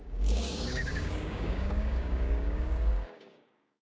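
Car engine accelerating, its pitch climbing steadily for nearly three seconds before it cuts off suddenly.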